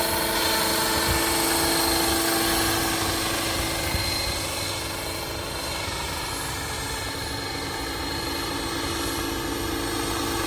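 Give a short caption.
Radio-controlled 600-size scale UH-1N model helicopter in flight, its rotor and drive running with a steady high whine. The tone swells and shifts as the helicopter passes back and forth.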